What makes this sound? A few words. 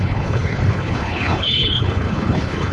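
traffic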